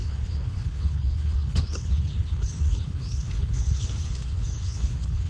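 Forest ambience: short, high-pitched rising bird chirps repeating every second or so over a low steady rumble, with a brief rustle near the end.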